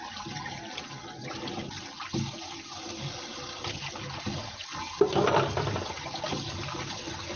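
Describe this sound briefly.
Kitchen tap running into a steel bowl of raw pork pieces in a stainless-steel sink as hands rub and rinse the meat, the water splashing around.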